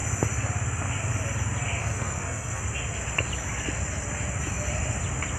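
Rural outdoor ambience: a steady high-pitched drone of insects over a low rumble, with a few faint clicks.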